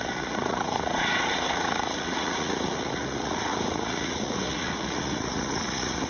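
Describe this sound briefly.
Eurocopter EC135 police helicopter's twin turbine engines and main rotor running at full power as it lifts off and hovers low, turning on the spot. The rotor noise is steady throughout, with a thin, high turbine whine above it.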